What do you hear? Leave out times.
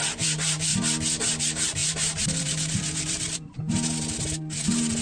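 Small wooden piece rubbed back and forth by hand on 240-grit sandpaper laid flat.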